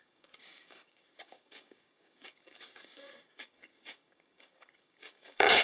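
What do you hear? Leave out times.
A person chewing a mouthful of jerk chicken salad with crisp vegetables: soft irregular crunching and mouth clicks.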